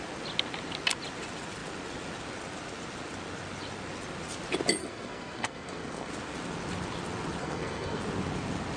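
Scattered small metal clicks and clinks from a hand tool and fittings as the shift lever and foot peg are bolted back onto a motorcycle. The loudest is a quick cluster of clinks about four and a half seconds in, over a steady background hiss.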